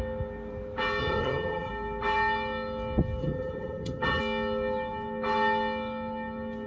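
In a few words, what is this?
church bell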